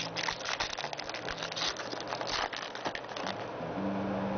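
Foil wrapper of a basketball trading-card pack crinkling and tearing as it is ripped open by hand, a dense run of sharp crackles that dies down after about three and a half seconds to a faint low hum.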